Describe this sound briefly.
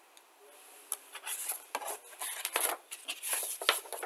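Paper rustling and crinkling as a model kit's instruction sheet and decal sheet are handled, folded and picked up.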